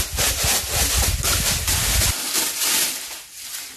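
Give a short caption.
Rustling and crackling of dry grass and leaves being handled, a dense run of short, irregular crackles.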